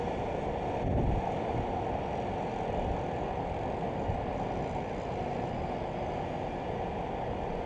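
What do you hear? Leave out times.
Steady mechanical rumble of crane machinery running while a lattice jib section is lifted.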